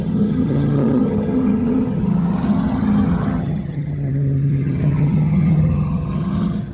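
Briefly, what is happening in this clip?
Turbo-diesel pickup trucks drag racing: engines rumbling at the line under a thin high whine that slowly climbs.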